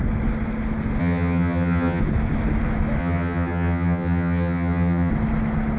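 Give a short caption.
Diesel engine of a mobile truck crane running steadily at a constant pitch, with wind rumbling on the microphone.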